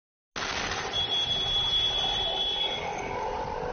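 Loud street noise with traffic, starting abruptly about half a second in; a steady high-pitched beep sounds over it for about two seconds.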